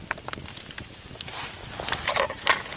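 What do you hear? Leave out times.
Wood campfire crackling in irregular sharp clicks and pops.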